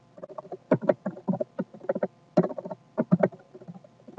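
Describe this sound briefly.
Typing on a computer keyboard: rapid, irregular key clicks in quick runs.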